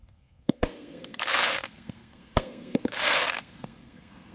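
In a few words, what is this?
firework cake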